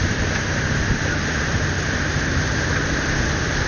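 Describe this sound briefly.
A wooden river boat's engine running steadily under way, a constant low drone, mixed with water rushing past the hull.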